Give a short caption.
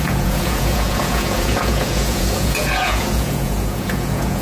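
A puri deep-frying in hot oil in a steel kadhai, with a steady sizzle.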